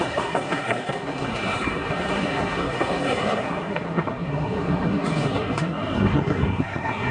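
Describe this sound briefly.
Electric DART light-rail trains running through a station: steady wheel-on-rail and running noise as one train pulls away and another approaches.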